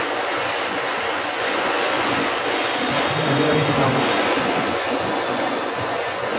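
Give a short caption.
Hundreds of matchsticks burning together: a steady hiss and rush of flame.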